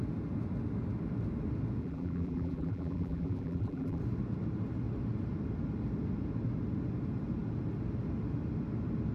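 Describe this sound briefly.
Steady cabin noise inside a Boeing 737-800 in flight: engine and airflow noise, deepest and strongest in the low range.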